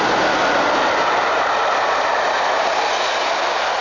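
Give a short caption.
British Rail AC electric locomotive and its passenger coaches passing at speed.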